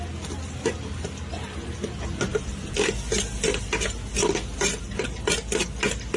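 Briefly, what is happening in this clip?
A long metal spatula scraping and knocking against the sides and bottom of an aluminium pot while onions are stirred in oil.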